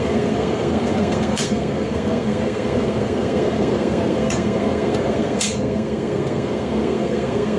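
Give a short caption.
A steady mechanical hum fills the room throughout. Half a dozen short, light metallic clicks come and go over it as hands work on a small engine sitting in a minibike frame.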